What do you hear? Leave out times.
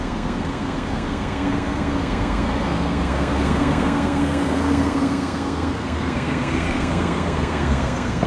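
City buses pulling away and passing close by among road traffic.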